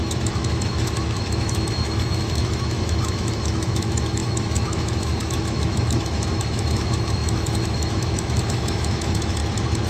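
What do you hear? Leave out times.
KiwiRail DX class diesel-electric locomotive running at idle, with a steady low drone and a thin high whine on top, as it turns on a railway turntable.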